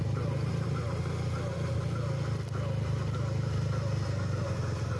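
Motorcycle engine running steadily while a stunt rider works the bike at low speed, with a crowd murmuring.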